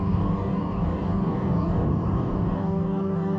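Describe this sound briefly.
Light aircraft engine droning steadily in flight, heard from on board.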